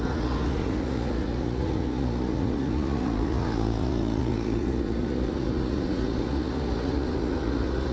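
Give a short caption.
Motorcycle engine running on the road.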